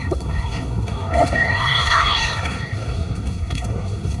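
A rooster crowing once, rising and then held for about a second, starting about one and a half seconds in, with soft footsteps on wet mud.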